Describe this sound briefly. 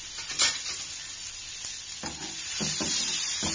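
Sliced onions, green chillies and curry leaves sizzling in oil in a kadai.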